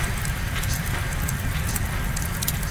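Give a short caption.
Dark doomcore track in a beatless section: a steady, dense low rumble with scattered crackles over it.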